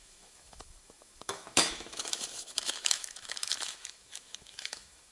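Crinkling and rustling with scattered clicks and light clinks, starting about a second in and lasting a couple of seconds, sharpest at its start, with a few more clicks near the end.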